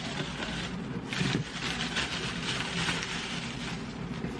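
Thin plastic carrier bag crinkling and rustling as food containers are unwrapped and lifted out of it, with a soft knock about one and a half seconds in.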